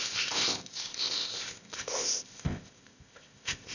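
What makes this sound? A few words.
onion cutting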